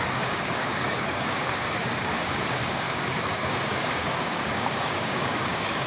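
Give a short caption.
A small brook running steadily over a shallow cascade, an even rush of water.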